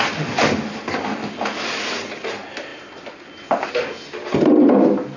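Cardboard shipping box being opened by hand: flaps rubbing and scraping against each other, with a louder dull thump about four and a half seconds in.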